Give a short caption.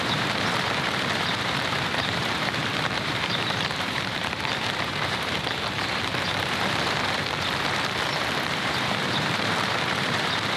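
Steady rain falling: a dense, even hiss of rain with scattered sharper drop hits.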